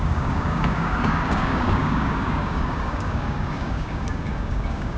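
Street traffic: a car's tyre and road noise swells and fades as it passes, about one and a half seconds in, over a steady low traffic rumble.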